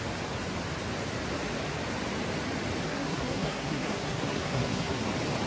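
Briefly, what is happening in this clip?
Fast mountain stream rushing over rocks and rapids.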